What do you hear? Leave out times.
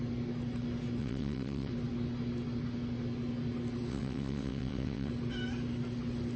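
A steady low hum that never changes in level.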